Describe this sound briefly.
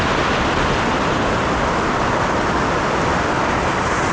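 A car driving along a road: steady tyre and road noise mixed with a rush of wind, swelling a little now and then.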